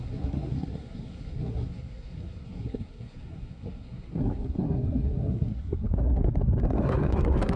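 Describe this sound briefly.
Wind buffeting the microphone of a camera on a mountain bike ridden fast, with the tyres and frame rumbling and rattling over the street.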